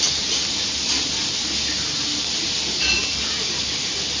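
Restaurant room sound: a steady hiss with a few light clicks, and a brief clink of tableware about three seconds in.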